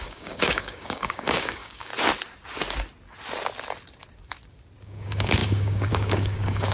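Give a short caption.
Footsteps of people walking through forest undergrowth, irregular crunches and snaps of twigs, needles and dry ground underfoot.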